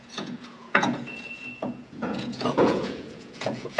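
Large open-end wrenches working a rusted hydraulic hose fitting nut. There is a sharp metallic clank about a second in, then a brief high squeak and rubbing, scraping metal as the wrenches strain against the rusted-up nuts.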